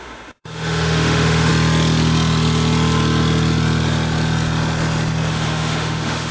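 A sailing yacht's inboard engine running at steady revs under way: an even, low engine drone. It starts suddenly just under half a second in, after a faint background.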